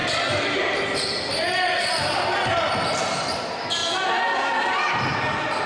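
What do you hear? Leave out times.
Basketball bouncing on a hardwood court during live play, with players' and spectators' voices calling out throughout, echoing in a gym.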